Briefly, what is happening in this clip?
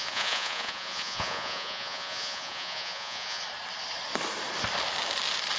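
Aerial firework shells bursting one after another.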